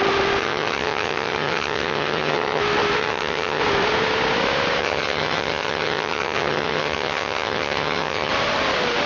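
ZMR250 FPV quadcopter's motors and propellers, heard close up through the onboard camera's microphone: a loud, steady whine whose pitch wavers up and down a little, over a constant rush of air noise.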